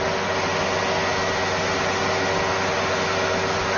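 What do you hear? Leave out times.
Hoover WindTunnel Twin Chamber upright vacuum cleaner with a Maytag motor, running steadily with a high whine while its hose wand sucks at a tiled floor.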